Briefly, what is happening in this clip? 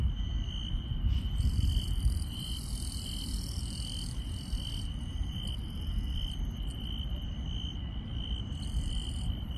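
Night chorus of crickets and other grass insects: one insect chirps steadily in an even pulse.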